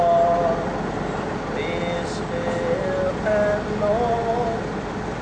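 A voice singing in long held notes over a steady hum of street traffic.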